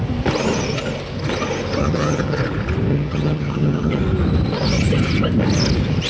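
Scale RC monster truck's electric motor whining as it revs up and down in quick rising and falling glides, with the tyres scrabbling in loose dirt.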